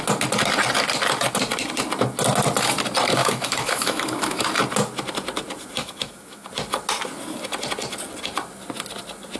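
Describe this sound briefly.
Typing on a Cherry G83-6105 (RS 6000 M) membrane keyboard.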